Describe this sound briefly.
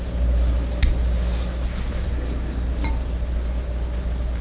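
Silicone spatula stirring thick chocolate ganache in a glass bowl.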